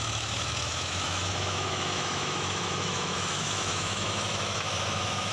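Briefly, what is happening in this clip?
Diesel engines of a JCB 3DX backhoe loader and a tractor running steadily at close range while the backhoe loads mud into the tractor's trolley, a constant low hum.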